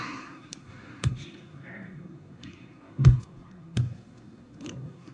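Plastic LEGO bricks clicking as hands handle a small half-built model and work at pulling pieces apart: a few sharp, separate clicks, the loudest a little past two and a half seconds in.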